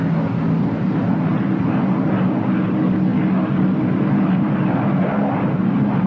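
Steady drone of a P-61 Black Widow's radial piston engine in flight, with one propeller feathered and the other engine running, heard through the hiss of an old film soundtrack.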